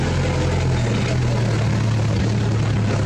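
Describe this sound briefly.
A motor vehicle's engine running steadily at idle.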